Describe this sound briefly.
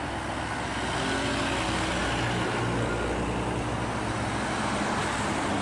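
Tour bus diesel engine pulling as the bus climbs through a bend toward the listener, with road traffic noise.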